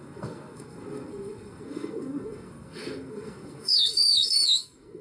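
Domestic pigeons cooing in a low, warbling murmur. Near the end, a loud, high whistle wavers up and down for about a second.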